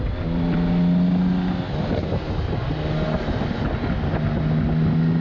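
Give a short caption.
BMW K1600GTL's inline-six engine running while the motorcycle is ridden, its pitch rising and falling again and again as the rider accelerates and eases off. There is a dense rushing noise underneath.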